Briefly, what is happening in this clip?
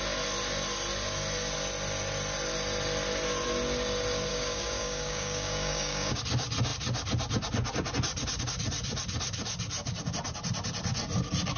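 Hand work on a rusty billhook.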